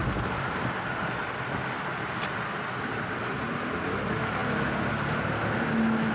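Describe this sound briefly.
Heavy rain falling on a car's roof and windshield, heard from inside the cabin, over the low steady hum of the car's engine.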